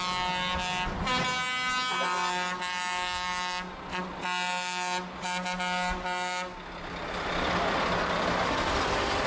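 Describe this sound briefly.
Lorry air horns sounding in long, repeated blasts as a convoy of trucks drives past, with diesel engines running underneath.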